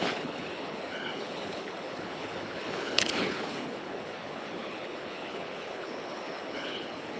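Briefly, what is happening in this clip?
Steady rush of a shallow creek's flowing water, with a few light clicks.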